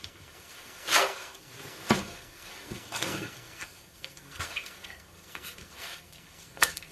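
Chopped green fodder being scooped by hand into a large steel tub, which is then handled: irregular knocks, clatters and rustling scrapes, with sharp knocks a second or so in, about two seconds in and about six and a half seconds in.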